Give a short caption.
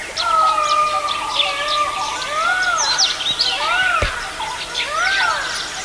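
Wild birds calling.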